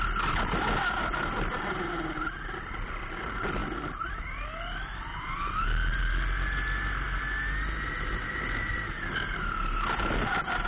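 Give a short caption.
The 3656-size 4000kv brushless motor of a WLtoys K939 RC car on an 11.1 V lipo, whining and rising and falling in pitch with the throttle, over rough tyre and road noise and the odd knock from bumps.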